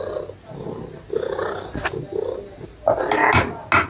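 A domestic cat purring, in soft repeated pulses, then a loud clatter of clicks and scrapes about three seconds in as wet food is tipped and scraped from a metal tin into a pet bowl.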